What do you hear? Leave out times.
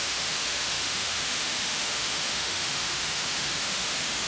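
Heavy downpour: a steady hiss of rain falling on trees and lawn.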